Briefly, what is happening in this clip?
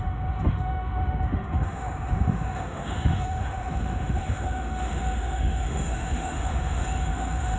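Diesel freight locomotives idling in a rail yard: a steady low rumble with a constant whine above it.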